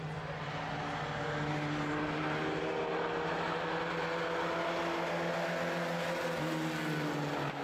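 Engines of several mini pickup race trucks running at speed together in a pack, a steady mix of engine notes whose pitches shift slightly as they change speed.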